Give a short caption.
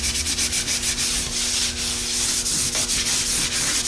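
Paper towel rubbing back and forth over a raised, textured painted frame in quick repeated strokes, wiping dark wax off the high spots with clear wax.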